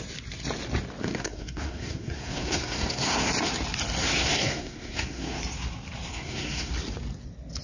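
Dry leaf litter rustling and crackling as hands and a knife dig mushrooms out of the forest floor, loudest in two bursts around the middle.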